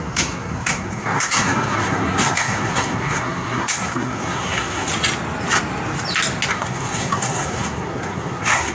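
Shovels and a hoe digging into soil, with irregular knocks and scrapes as the blades strike and drag through the earth.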